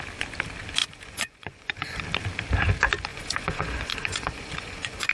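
Heavy raindrops striking the camera and boat in irregular sharp taps, several a second, over the steady noise of the boat under way.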